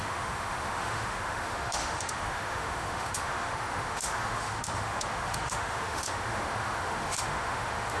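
Aluminum tent pole sections clicking and tapping against each other as they are handled and fitted together. There are about a dozen light, sharp clicks, scattered from about two seconds in to near the end, over a steady background rumble.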